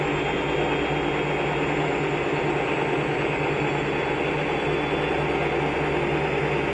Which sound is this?
Washing Machine Empty and Spin (contact mic)
Washing machine emptying out and doing a spin cycle, recorded with a contact mic.
Mono, contact mic (JrF)
contact-mic, spin-cycle, washing-machine